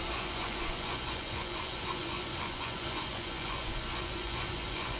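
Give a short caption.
Tea kettle on the brazier simmering with a steady soft hiss.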